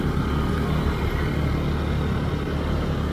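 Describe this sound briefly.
Motorcycle being ridden at steady speed: a steady low engine drone mixed with wind and road rush.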